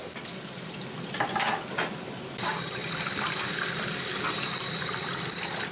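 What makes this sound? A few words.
water tap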